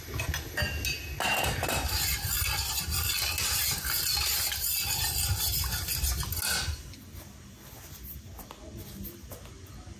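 Metal utensils clinking and scraping against dishes and pots, a busy run of sharp clinks that quietens about seven seconds in, over a steady low rumble.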